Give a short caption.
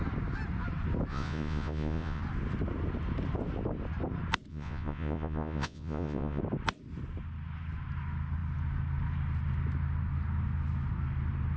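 A flock of Canada geese honking as it comes in over the decoys.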